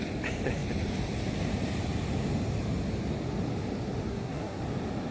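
Steady surf breaking and washing on a sandy beach, with wind rumbling on the microphone.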